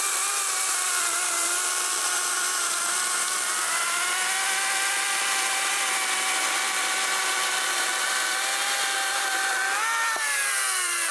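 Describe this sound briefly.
ES Industry LCHS1454 54V cordless electric chainsaw with a 14-inch bar cutting through a 20 cm log: a steady motor whine whose pitch sags and wavers as the chain bites into the wood.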